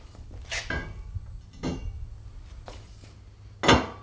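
Square steel tubing knocking and clinking against steel as a leg section is fitted onto a welded steel table frame: a few separate metallic clinks, with the loudest knock near the end.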